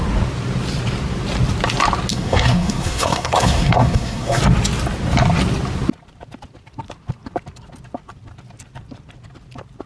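Cubes of beet and radish being tossed with seasonings in a container: irregular clacks and knocks of the vegetable pieces against each other and the container. The sound cuts off abruptly about two-thirds of the way through, leaving only faint ticks.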